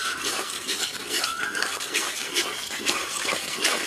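Steel ladle stirring semolina into syrup in a large steel pot, in repeated sloshing, scraping strokes about two to three a second. A wavering high call sounds twice, near the start and about a second in.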